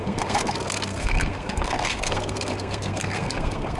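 Irregular light clicks and scrapes of metal crab tongs and live crabs knocking about inside a plastic crab trap.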